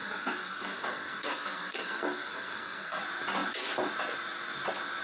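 A handful of short, sharp clicks and light taps, about five in all, the loudest nearly four seconds in, over a faint steady hum.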